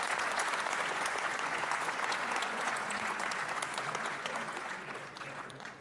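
Audience applauding at the end of a talk, many hands clapping, dying away near the end.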